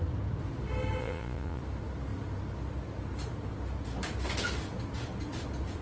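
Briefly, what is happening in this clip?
Steady low rumble of street traffic.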